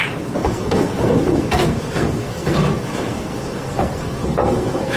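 A pool cue tip strikes the cue ball with a sharp click, followed over the next few seconds by several clicks and knocks as the balls collide and roll on the table.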